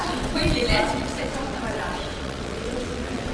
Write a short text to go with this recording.
Le calme de la cour intérieure du Musée des Beaux Arts avec sa fontaine . Difficile de s'imaginer au centre ville!